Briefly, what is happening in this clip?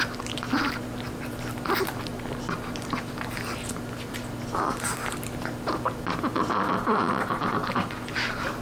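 Chihuahua crunching and gnawing a crispy dried duck knee cartilage treat: irregular crackling bites in clusters.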